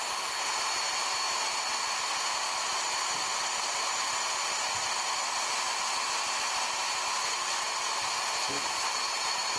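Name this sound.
bead roller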